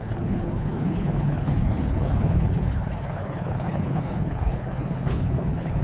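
Steady low rumble of road traffic on the nearby bridge, swelling about one and a half to two and a half seconds in as vehicles pass. A sharp click comes near the start and another a little past halfway.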